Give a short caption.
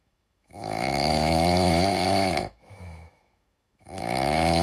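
Loud snoring.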